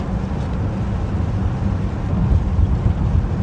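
Steady low rumble inside a car cabin at highway speed in heavy rain: tyre noise on the wet road mixed with wind and rain on the body.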